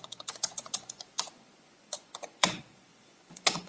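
Computer keyboard keys clicking as text is deleted and typed in a code editor: a fast run of keystrokes in the first second, then several separate, sharper key presses.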